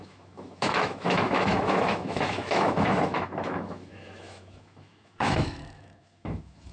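Rustling and clattering as things are rummaged through and moved about, then a single sharp knock about five seconds in, followed by a few faint clicks.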